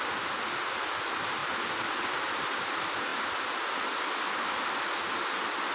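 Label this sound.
rushing noise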